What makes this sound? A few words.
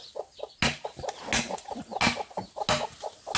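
chopping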